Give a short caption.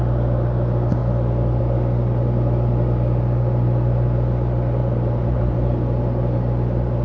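Aquarium equipment running: the steady low hum of an air pump and filter, with the bubbling of an air-stone curtain.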